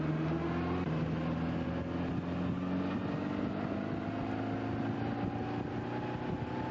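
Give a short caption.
Motorcycle engine running as the bike accelerates.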